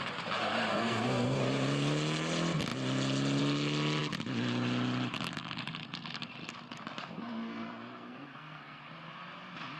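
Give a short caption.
Mitsubishi Lancer Evolution rally car's turbocharged four-cylinder engine driven hard, its pitch climbing again and again through the gears with short breaks at each shift, and bursts of sharp crackles along the way.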